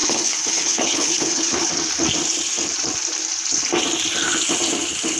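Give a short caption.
Small onions, curry leaves and dried red chillies sizzling and crackling in hot groundnut oil in a kadai as they are stirred and sautéed with a spatula.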